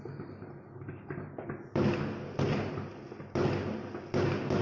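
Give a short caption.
Fireworks going off.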